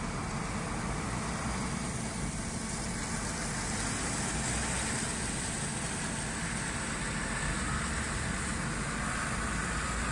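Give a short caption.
Heavy truck carrying a waste container driving off on a wet road, with steady engine and tyre noise. One sharp thump sounds late on.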